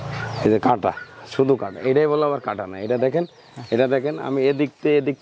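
A man talking in short phrases in a low voice.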